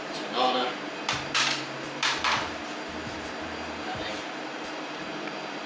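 A few sharp knocks and scrapes of kitchen utensils and containers against a stainless steel mixing bowl as mashed banana is added, clustered in the first half. A steady fan hum runs underneath.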